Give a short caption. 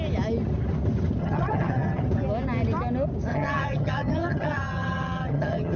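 A few short, sharp sounds over a quiet background.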